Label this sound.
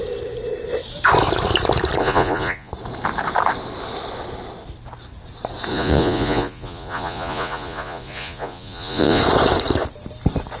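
wine slurping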